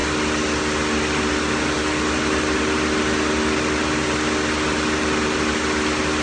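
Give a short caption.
Steady machine hum: a few fixed low tones under an even hiss, unchanging.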